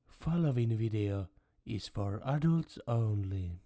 Speech > Solo speech
Following video is for adults only (calm voice)
male, calm